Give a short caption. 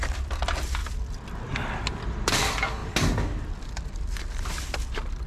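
Plastic rubbish bags rustling and crinkling as gloved hands rummage through a dumpster, with irregular clinks and knocks of cans and bottles shifting among the rubbish.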